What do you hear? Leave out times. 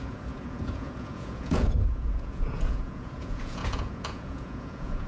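Scattered light knocks and clicks of things being handled.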